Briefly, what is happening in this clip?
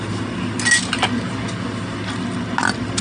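A knife slicing raw pork fat on a wooden chopping board.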